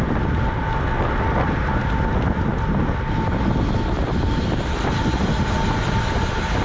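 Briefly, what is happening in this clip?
Wind rushing over a bike-mounted camera's microphone as a road bike rides at racing speed of about 26 to 29 mph.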